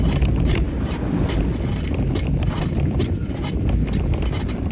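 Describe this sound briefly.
Wind rumbling on the microphone, with many small irregular clicks and scrapes over it.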